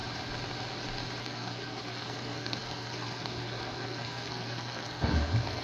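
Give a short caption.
Chopped onions and bell peppers sizzling steadily in oil in a saucepan as they sauté, with a few faint knocks.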